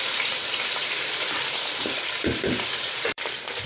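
Chicken pieces sizzling as they fry in hot oil with garlic-ginger paste in a kadhai, with a steady hiss. A little past halfway a spatula knocks and scrapes against the pan a few times, and just after three seconds the sound drops out for an instant before the sizzle goes on slightly quieter.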